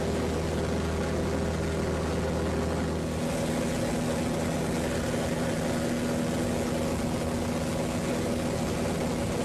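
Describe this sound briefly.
Pitts Special biplane's piston engine and propeller running steadily, heard from inside the canopied cockpit in flight.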